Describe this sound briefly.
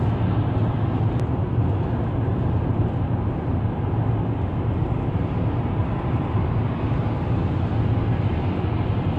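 Steady road noise inside a car cruising at highway speed: a low, even rumble of tyres on the pavement and the engine, unbroken throughout.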